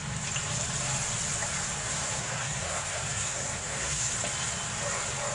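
Chopped onions sizzling in hot oil in a non-stick wok as they start to fry: a low, steady hiss.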